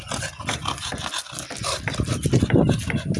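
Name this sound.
dog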